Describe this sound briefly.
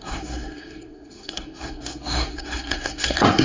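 Chef's knife sawing back and forth through a whole pineapple's tough rind and flesh, a rapid scratchy rasping in several long runs with short pauses between them.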